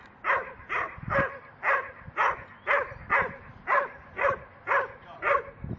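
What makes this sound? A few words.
dog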